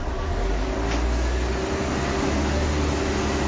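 Scania L113CRL bus's rear-mounted 11-litre six-cylinder diesel engine running, heard from inside the saloon as a steady low drone that grows louder about half a second in.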